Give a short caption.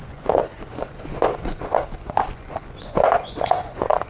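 Close-miked chewing of crisp food.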